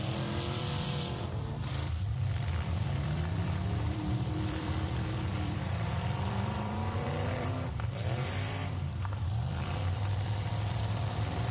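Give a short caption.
Engines of several demolition derby pickup trucks revving up and down at once, their pitch rising and falling over and over as they accelerate and back off.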